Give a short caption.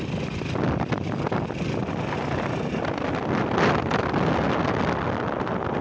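Wind rushing over the microphone, with engine and road noise from a moving motorcycle.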